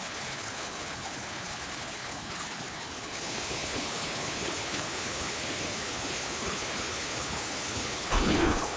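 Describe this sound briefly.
Two-tiered waterfall pouring into its plunge pool: a steady, even rush of falling water.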